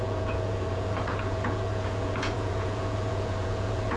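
Scattered light clicks and taps of a knife and avocado halves on a plastic cutting board, a few closer together near the end, over a steady low hum with a faint thin tone.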